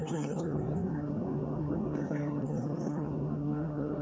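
Steady low hum and hiss of room tone, with a few faint light taps.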